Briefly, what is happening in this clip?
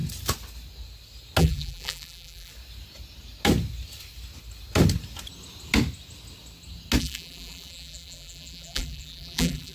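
A hand-held blade chopping into green sapling stems.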